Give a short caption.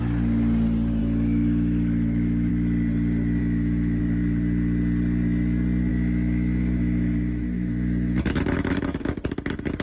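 Rally cars accelerating hard, their engines climbing in pitch through the gears.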